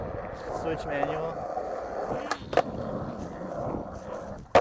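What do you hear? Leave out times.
Skateboard wheels rolling on concrete, heard close up, broken again and again by sharp clacks of the tail popping and the board landing over a series of tries.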